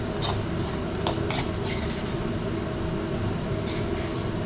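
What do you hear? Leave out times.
Metal spoon scraping and clicking against a bowl as thick sauce is scooped out, a few light clicks scattered through, over a steady low background hum.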